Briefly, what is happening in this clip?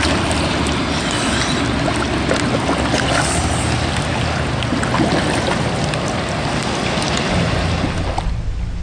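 Steady hiss of rain falling on a river and water lapping as a scuba diver wades in and floats at the surface, with a few brief splashes.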